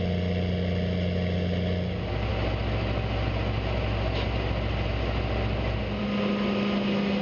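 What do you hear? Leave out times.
Harvest machinery engines, a tractor and a combine, running steadily with a constant low drone over a wash of mechanical noise.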